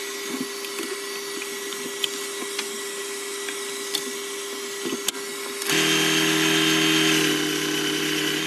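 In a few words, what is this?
belt sander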